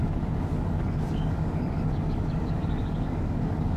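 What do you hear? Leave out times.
Vehicle engine idling with a steady low hum.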